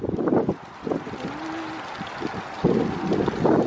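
Gusts of wind buffeting the phone's microphone outdoors, coming in irregular rumbling bursts. The bursts are strongest near the start and again in the last second or so.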